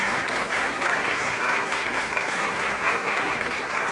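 Audience applauding steadily: many hands clapping at once in a dense, unbroken patter.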